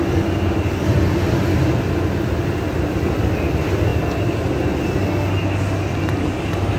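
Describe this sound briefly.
SJEC FES escalator running down: a steady low mechanical drone and hum from its drive and moving steps.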